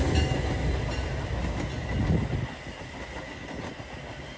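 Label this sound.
passenger train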